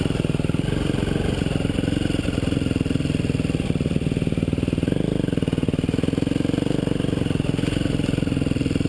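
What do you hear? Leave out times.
Dirt bike engine running on a trail ride, its pitch rising and falling with the throttle, with the scrape and crunch of the bike through dry leaves and brush.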